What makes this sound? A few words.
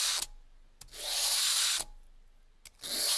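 charcoal on paper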